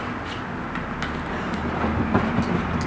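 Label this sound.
bracelet loom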